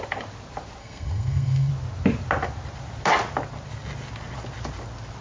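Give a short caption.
Scattered light clicks and taps of a plastic trim tool and wire working against the headliner trim as a dash cam power cable is tucked between the headliner and the windshield.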